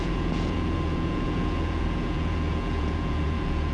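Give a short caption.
Piper PA-30B Twin Comanche's two four-cylinder Lycoming engines and propellers droning steadily in the cockpit on final approach, with the gear down and propellers set for landing.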